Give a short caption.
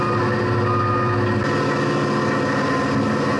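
Heavy equipment engine running steadily while lifting and moving a hanging snowplow wing.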